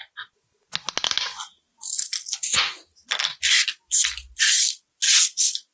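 Scissors cutting a paper card: a quick run of clicking snips about a second in, then several short, separate cutting and rustling strokes.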